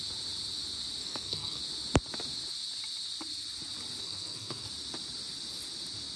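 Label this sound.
insects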